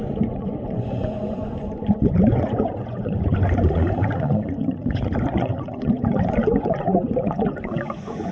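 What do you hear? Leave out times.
Underwater sound of scuba divers breathing through their regulators: a steady muffled rumble with irregular bursts of bubbling as exhaled air streams out and rises.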